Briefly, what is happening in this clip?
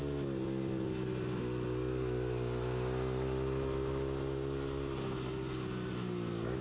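Yamaha R15M's single-cylinder 155 cc engine under way as the motorcycle accelerates through the gears.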